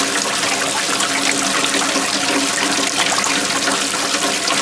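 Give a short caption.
Waterfall: a steady, unbroken rush of falling water splashing into a pool.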